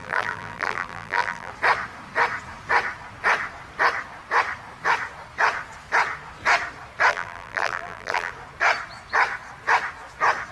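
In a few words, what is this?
dog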